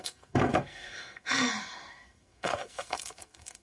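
Hands handling items in a cardboard subscription box: a heavy knock about half a second in, a sigh, then rustling and crinkling of card and plastic packaging as the next item is picked up.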